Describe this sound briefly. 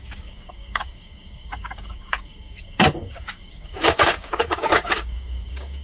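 Scattered plastic clicks and knocks as the air-filter cover is unclipped from a chainsaw and its parts handled.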